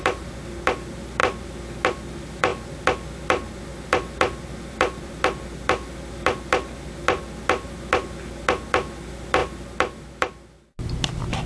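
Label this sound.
ticking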